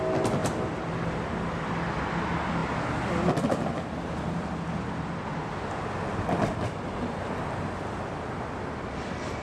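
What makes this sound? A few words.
train horn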